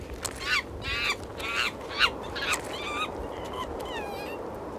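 Monkeys calling: a quick run of short, high, wavering calls in the first three seconds, then a couple of slower gliding calls, over a steady hiss.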